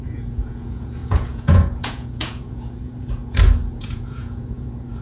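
Clear acrylic quilting ruler being shifted and set down on fabric over a wooden tabletop: a handful of sharp plastic clacks and knocks, the two loudest with a dull thud, about two seconds apart.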